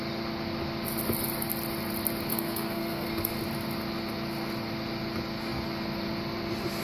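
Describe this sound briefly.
Steady electrical mains hum, several evenly spaced tones held level throughout.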